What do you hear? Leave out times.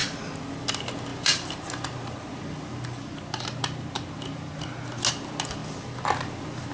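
Lego plastic parts clicking and tapping as wheels are pushed onto a small Lego monster truck.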